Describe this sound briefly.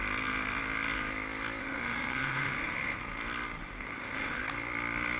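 Enduro dirt bike's engine, heard on board the bike, revving up and dropping back again and again as the rider works the throttle over the trail.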